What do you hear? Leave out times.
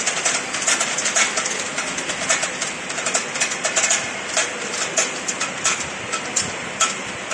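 Small amber glass bottles clinking irregularly against one another and the steel guide rail as a rotary bottle-feeding table turns them, over the table's steady machine hum.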